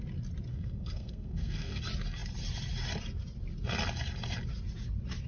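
Paper rustling and rubbing in several short bursts: a paper napkin and a burger's paper wrapper being handled, with the napkin wiped across the mouth about four seconds in. A faint steady low rumble runs underneath.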